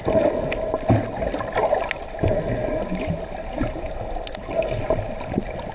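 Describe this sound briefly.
Underwater sound picked up by a camera in a waterproof housing: muffled water movement and gurgling, with a steady tone underneath and scattered sharp clicks.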